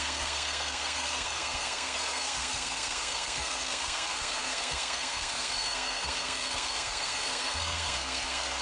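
Craftsman 4-inch belt / 6-inch disc sander running steadily, with a hard carbon-fibre-filled nylon 12 3D print pressed against its sanding belt to grind the warped bottom flat.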